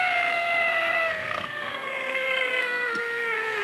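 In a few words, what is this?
scream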